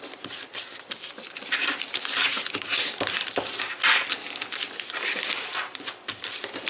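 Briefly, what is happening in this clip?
Sheet of foil origami paper crinkling and rustling as hands fold and crease it: a dense, irregular run of small crackles.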